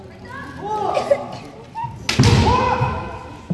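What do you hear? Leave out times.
Kendo fighters' kiai shouts, drawn-out and rising and falling in pitch.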